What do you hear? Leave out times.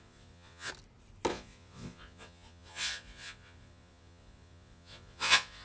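Handheld craft paper punch (Everyday Label Punch) cutting through card stock.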